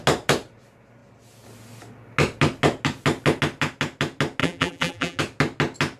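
Mallet tapping the wooden handle of a carving chisel, driving the blade into the wood in quick, even strokes about five a second. The tapping stops briefly after the first half second and resumes about two and a half seconds in.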